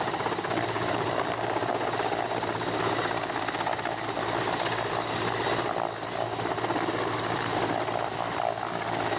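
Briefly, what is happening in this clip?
Mil Mi-8/Mi-17-family twin-turbine transport helicopter hovering low, its main rotor beating steadily over a continuous high turbine whine.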